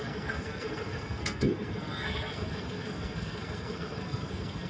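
Steady vehicle engine hum in the street, with one brief louder sound about one and a half seconds in.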